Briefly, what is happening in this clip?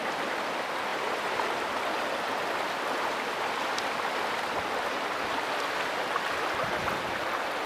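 Muddy floodwater rushing through a flooded street, a steady rushing noise.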